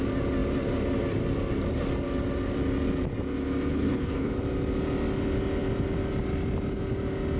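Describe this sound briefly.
Yamaha Ténéré 700's 689 cc parallel-twin engine running under way. Its pitch holds steady for long stretches.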